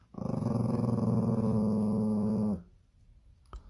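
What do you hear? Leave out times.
Small Chihuahua-type dog growling with its teeth bared.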